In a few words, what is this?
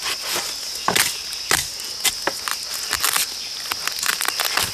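chopping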